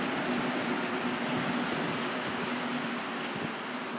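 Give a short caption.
Montreal Metro MPM-10 Azur rubber-tyred train running past along the platform: a loud, steady rush of tyre and running-gear noise.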